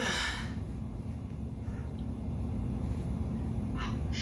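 Iron weight plates on a loading-pin handle clank as they are hoisted off the stall mat, and the metal rings out for under a second. A steady low hum follows, with two short, soft noises about four seconds in.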